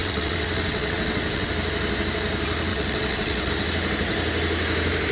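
Bajaj Pulsar 220F's 220 cc single-cylinder engine idling steadily on the brand-new bike's first start.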